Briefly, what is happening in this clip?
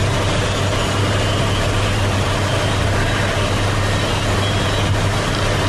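Steady low hum over a faint even hiss: background room tone, with no distinct sound events.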